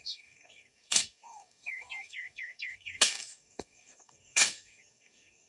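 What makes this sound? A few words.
hoe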